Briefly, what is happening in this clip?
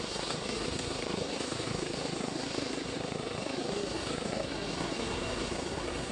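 ADAC air-rescue helicopter's turbines and rotors running loudly.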